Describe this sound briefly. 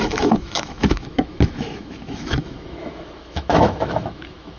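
Cardboard trading-card box flaps being opened and handled with scattered rustles and clicks.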